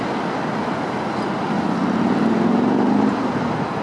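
City road traffic running steadily, with a vehicle engine swelling louder about two seconds in and falling away suddenly just after three seconds.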